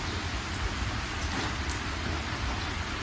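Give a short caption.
Steady rain falling onto standing floodwater and nearby surfaces, with scattered sharp drip ticks and a steady low rumble underneath.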